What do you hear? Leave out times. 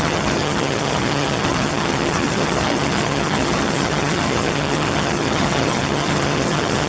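A river's whitewater rushing and churning between large boulders as it pours into a narrow rock cleft and goes underground: a loud, steady rushing noise.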